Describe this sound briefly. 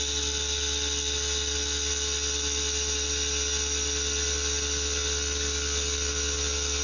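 5-axis CNC router's 12 kW water-cooled spindle running steadily as its tool mills a black granite block, with a high hiss of coolant water spray over the machine hum.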